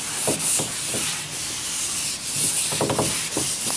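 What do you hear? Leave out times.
A whiteboard eraser rubbing across a whiteboard in repeated wiping strokes, a continuous scrubbing hiss.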